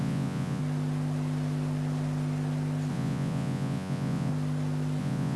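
A steady low hum, one unchanging tone with fainter overtones and nothing else over it.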